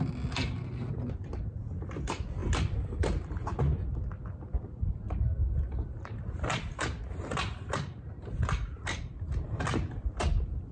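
Metal telescoping ladder being pulled out, its sections snapping into place one after another: a series of sharp clicks, about five in the first half and about eight more in the second half.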